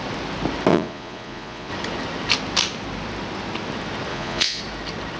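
Sharp metallic clicks and taps of a brass padlock, its key and lock picks being handled as a tension wrench and pick go into the keyway. The loudest click comes about half a second in, two close together near the middle, and one later that rings briefly.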